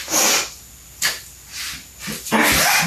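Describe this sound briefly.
A series of short, breathy puffs of air, about six of them at uneven intervals.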